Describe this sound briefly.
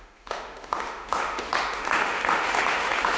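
Audience applauding.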